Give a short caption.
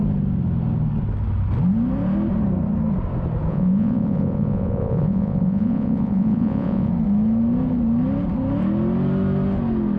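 The 5.3-litre LS V8 (LM7) in a Mazda FC RX7 revving up and down over and over under throttle while drifting, heard from inside the cabin.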